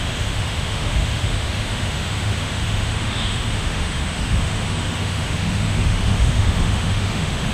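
Steady outdoor background noise with a low rumble, and one faint, short bird chirp sliding downward about three and a half seconds in.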